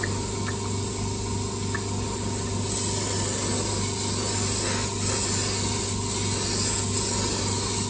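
Airbrush spraying SMS airbrush paint at full trigger along a model car body: a steady hiss of air and paint, with a steady low hum beneath. The hiss grows louder for several seconds in the middle, then eases off before the end.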